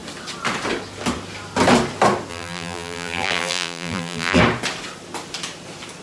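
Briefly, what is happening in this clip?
Kitchen clatter: a string of scattered clinks and knocks from dishes, cutlery and a bottle or glass being handled and set down on the counter.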